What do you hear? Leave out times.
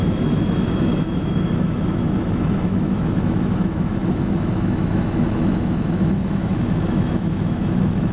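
Airbus EC130 helicopter in cruise flight, heard from inside the cabin: a loud, steady low rumble from the rotor and turbine with a thin high whine over it.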